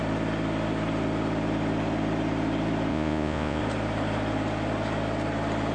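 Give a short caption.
Mini excavator engine running steadily at idle.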